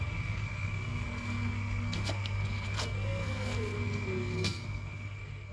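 A few sharp clicks and knocks of boxed servo motor hardware being handled and set down, the loudest near the end, over a steady low hum and a steady high whine.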